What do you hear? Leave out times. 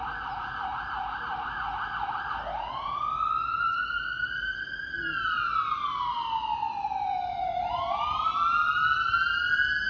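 Emergency vehicle siren sounding from the street.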